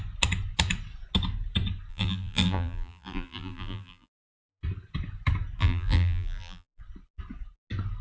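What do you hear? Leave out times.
Fast continuous typing on a mechanical keyboard with lubed Gazzew Boba U4 silent tactile switches and Maxkey doubleshot SA-profile keycaps: a dense, irregular clatter of keystrokes.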